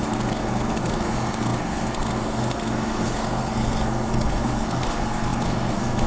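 Film projector running: a steady, rapid mechanical clatter with an even hiss beneath it.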